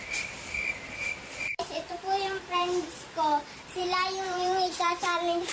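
A high-pitched beeping tone, about two beeps a second, breaks off suddenly about one and a half seconds in. Then a child sings long held notes that step up and down in pitch.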